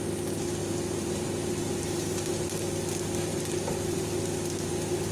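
Sliced onions and minced garlic frying in oil in a non-stick pot: a steady sizzle with faint scattered crackles, over a steady low hum.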